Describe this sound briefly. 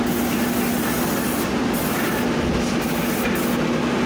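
TriTech airless paint sprayer running with a steady motor hum, the spray gun hissing as it atomises coating, the hiss cutting out briefly again and again as the trigger is released and pulled.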